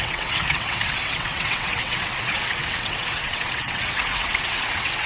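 Water pouring steadily from a 5-gallon bucket onto a small RC helicopter and the grass around it, splashing and trickling.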